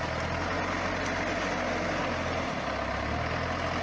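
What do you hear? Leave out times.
Antonio Carraro TRX9900 compact tractor's diesel engine running steadily as the tractor drives over soft, wet ground.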